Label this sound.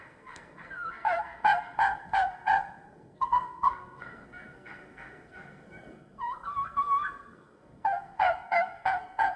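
turkey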